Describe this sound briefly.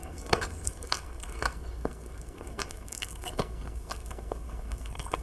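Cooked chicken from a chicken mansaf being torn apart by hand: wet, sticky tearing of meat and skin with scattered sharp clicks and snaps.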